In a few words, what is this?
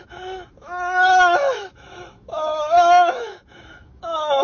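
voice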